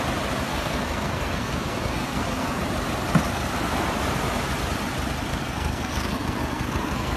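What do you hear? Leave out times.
Farm tractor engine running steadily as it tows a round basket boat up the beach, with surf washing behind.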